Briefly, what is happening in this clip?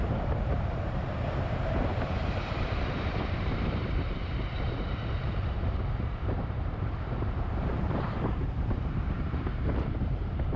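Steady, loud wind rumble on the microphone of a camera riding on a moving scooter, with the scooter's engine and road noise under it.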